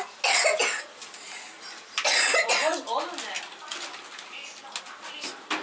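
A person coughing: two short, sharp coughs about two seconds apart, with a little low speech after the second.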